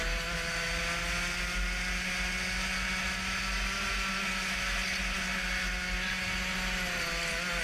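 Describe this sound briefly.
Racing kart engine under hard acceleration, recorded onboard.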